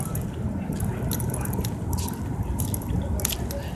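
Footsteps on a paved walkway and handling noise from a hand-held cell phone carried while walking: irregular light clicks and scuffs over a steady low rumble.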